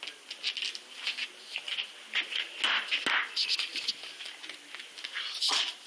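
A small dog scampering, its paws and claws scuffing and clicking on the floor in quick irregular bursts, with three sharp knocks: two about two and a half seconds in and one near the end.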